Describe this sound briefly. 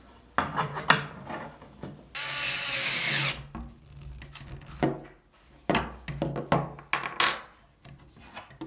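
Bamboo stool parts knocking and clattering against a wooden tabletop as a folding stool is screwed together.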